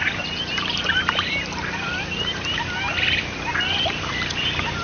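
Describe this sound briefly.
Many faint, short bird chirps overlapping in a steady chorus of wetland birdsong.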